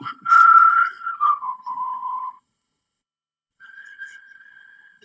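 A person whistling: a held note that slides down to a lower one and stops. After a short gap comes a fainter, higher held note.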